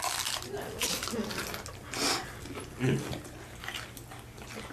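Close-up eating sounds: slurping spicy instant noodles and biting into crunchy hard taco shells, four loud bursts about a second apart, then quieter.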